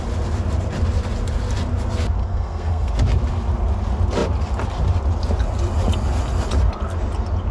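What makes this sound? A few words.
rag wiping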